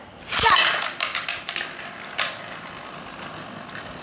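Two Beyblade Burst spinning tops, Zillion Zeus and Achilles, launched into an aluminium pan: a burst of metallic clattering about half a second in as they land and clash against each other and the pan wall, a few more sharp clicks, one last knock after two seconds, then a quieter steady whirr as they spin.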